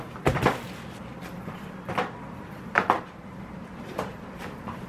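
A handful of separate knocks and thumps as feet in socks and slides step on and off the footpads of a Onewheel: a loud pair about half a second in, then single knocks about once a second.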